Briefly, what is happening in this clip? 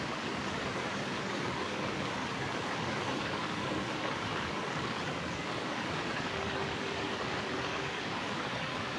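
Muddy flash-flood water rushing past in a swollen torrent after a cloudburst, a steady heavy rush of water noise.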